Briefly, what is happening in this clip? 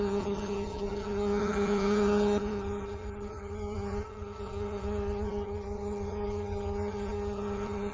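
A boat's outboard motor running at a steady pitch over a low rumble of wind and hull noise.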